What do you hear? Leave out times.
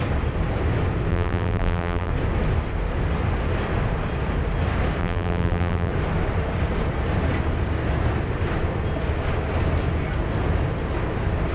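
Diesel-hauled freight train of container wagons running across a river bridge: a loud, steady rumble with wheel clatter that carries on as the long train passes.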